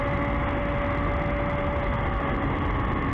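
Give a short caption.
Motorcycle engine running at steady highway cruising speed.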